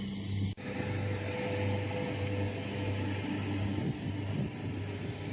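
An engine running steadily with a low hum, broken by a brief dropout about half a second in.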